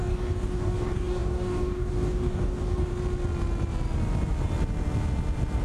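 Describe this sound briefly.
Motor and propeller of an FPV model aircraft running steadily, picked up by the onboard camera with wind rushing over the microphone.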